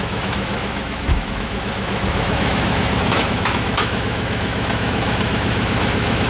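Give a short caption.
Steady background hiss.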